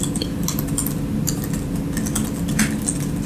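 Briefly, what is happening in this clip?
Typing on a computer keyboard: faint, irregular keystrokes.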